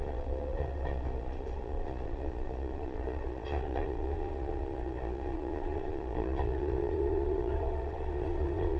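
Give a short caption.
Tobu 6050-series electric train running under power, its TM-63 traction motors whining in a tone that rises slowly as the train gathers speed. Under the whine there is a steady low rumble.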